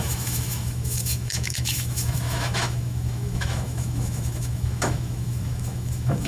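A blade scraping the cane tip of a double reed over a metal plaque slipped between its blades: light scratchy rasps, with two sharp clicks about a second in and another a few seconds later.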